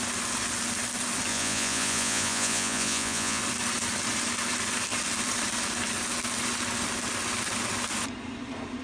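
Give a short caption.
Slices of tofu pan-frying in oil, sizzling steadily while beaten egg is poured over them.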